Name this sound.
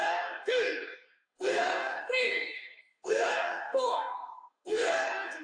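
shouting voices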